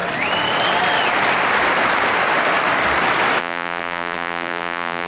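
Large audience applauding steadily, with one faint high whistle-like line near the start.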